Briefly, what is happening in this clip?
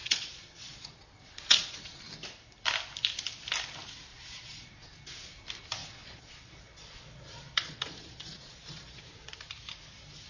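A small curved knife blade scraping and carving along the joint lines of cement faux stone, in short irregular gritty strokes.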